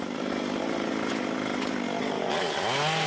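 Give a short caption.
Stihl MS 193 two-stroke chainsaw with a carving bar cutting the stripe grooves of a pumpkin into a log.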